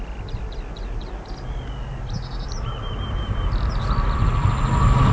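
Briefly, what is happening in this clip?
Small birds chirping and whistling in short calls and glides.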